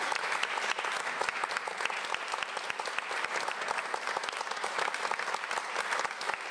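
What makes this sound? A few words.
applause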